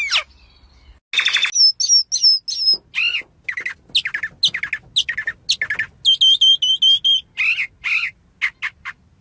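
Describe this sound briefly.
Pet birds singing.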